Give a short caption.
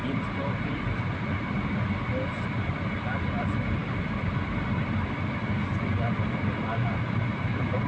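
Steady road and engine rumble heard from inside the cabin of a moving car, holding an even level throughout.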